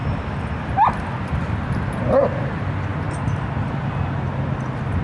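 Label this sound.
dog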